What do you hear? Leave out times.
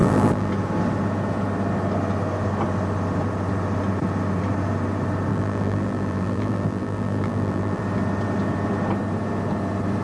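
Milk tanker lorry's diesel engine running, heard from inside the cab, with scattered clicks and rattles.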